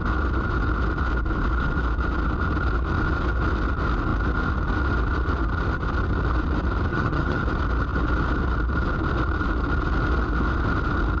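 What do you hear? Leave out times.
Vehicle cruising at steady speed: an unbroken low engine and road noise with a steady high whine running through it.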